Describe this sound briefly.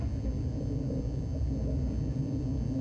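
Steady low rumble of a KTX high-speed train running along the track, heard inside the passenger cabin.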